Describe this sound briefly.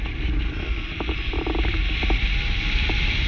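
Airflow rushing over the microphone of a camera carried on a paraglider in flight: a steady, loud wind roar with heavy low rumble that swells and eases.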